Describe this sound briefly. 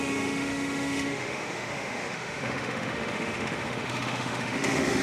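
Frontier OS23 portable bandsaw mill cutting a black cherry log: its 10 hp 306cc Briggs & Stratton engine runs steadily under load as the band blade saws through the wood.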